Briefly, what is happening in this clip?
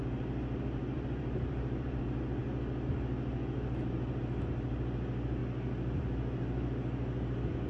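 Laser engraver running while it burns a design into a wooden board: a steady machine hum from its cooling fan and air assist, with a constant low tone, as the stepper motors move the laser head back and forth.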